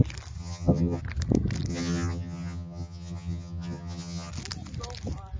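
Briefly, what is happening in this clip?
Wind rumbling on the microphone, with short bits of children's voices and rustling and handling noise as strawberries are picked.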